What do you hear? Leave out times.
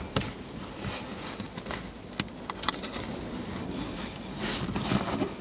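Hands rustling and scraping under a car's rear seat upholstery, with many small scattered clicks, as a seat heater pad is worked in between the seat cover and the foam.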